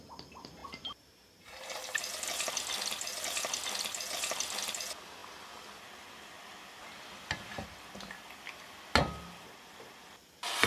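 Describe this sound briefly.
Crumb-coated paneer cubes deep-frying in hot oil.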